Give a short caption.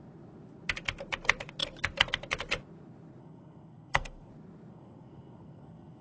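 Computer keyboard typing: a quick run of about a dozen keystrokes as a word is typed.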